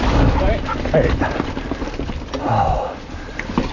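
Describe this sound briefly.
Chromag Rootdown hardtail mountain bike rolling down a rocky dirt trail.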